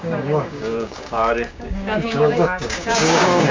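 Several people talking at once, their voices overlapping, with a louder rush of noise about two and a half seconds in.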